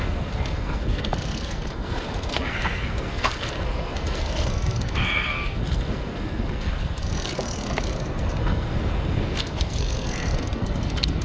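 Wind buffeting the microphone and choppy sea water washing around a kayak, a steady low rumble. A few short whirring bursts from the fishing reel are heard as line is wound in.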